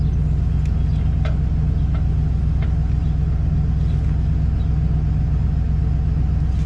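Ford pickup truck's engine idling, a steady low hum that does not change. A few faint clicks are heard over it.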